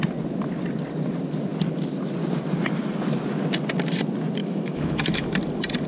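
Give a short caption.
Scattered clicks, knocks and rattles of fishing tackle being handled and set up, including a metal multi-rod holder being tightened with a wrench.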